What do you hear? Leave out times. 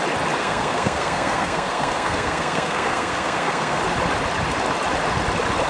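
Creek water rushing and splashing over a low cascade of rocks, a steady, unbroken rush.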